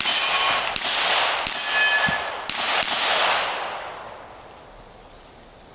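Five gunshots, most about three-quarters of a second apart, echoing off the surroundings. After two of them comes the metallic ringing of a steel target being hit.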